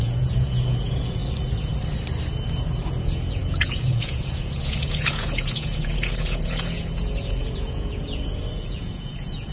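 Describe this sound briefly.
Metal spoon scraping the scales off a small tamban sardine: faint, repeated short scratching strokes.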